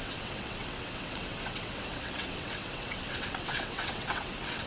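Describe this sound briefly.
Light metallic clicks and taps of small steel parts being handled and fitted on a metal-shaper gearbox, scattered and irregular.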